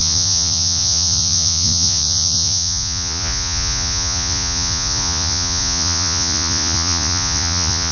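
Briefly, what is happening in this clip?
Steady high-pitched chorus of insects in summer woodland.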